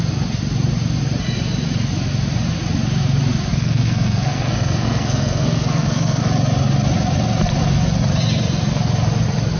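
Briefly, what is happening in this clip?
Outdoor background.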